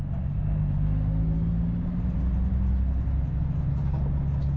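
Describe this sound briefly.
Semi tractor's diesel engine running under way with no trailer, a steady low drone over road noise.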